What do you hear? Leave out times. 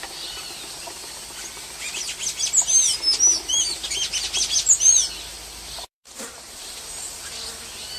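Golden-chevroned tanager singing.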